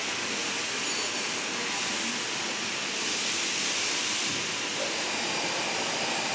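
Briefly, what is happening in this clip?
Slitting machine running, its rotary knife shaft cutting material into narrow 1.7 mm strips: a steady, even hiss-like machine noise.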